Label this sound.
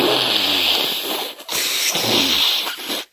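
nose blowing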